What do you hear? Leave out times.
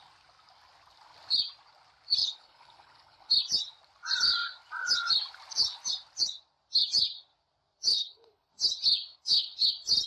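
Small bird chirping over and over: short, high chirps in quick runs, with brief pauses between runs.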